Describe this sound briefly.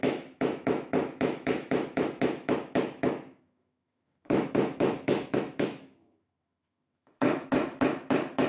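A small hammer tapping rapidly and evenly on a white knockdown punch held against a Nissan Teana door's steel skin: paintless dent repair tapping down the high spots.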